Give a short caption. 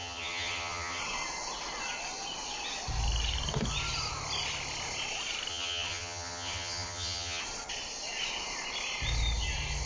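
Many birds chirping and calling, with whistled rising and falling notes, over a steady high hiss.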